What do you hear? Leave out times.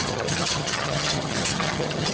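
Table football rally: repeated sharp clacks as the hard ball is struck by the players' figures and knocks against the table, over a steady rattling din.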